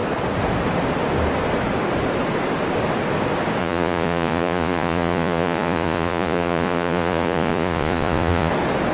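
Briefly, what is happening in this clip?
Distant ocean surf, a steady, even wash with no separate wave breaks standing out.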